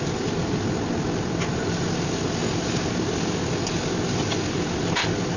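Steady noise from the pan of vegetables cooking on the gas stove, with one sharp clink of a metal spatula against the aluminium kadai about five seconds in.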